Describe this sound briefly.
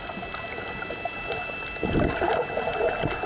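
Underwater sound as picked up by a camera in a waterproof housing: a muffled watery wash with scattered sharp clicks and knocks, and faint steady high tones throughout.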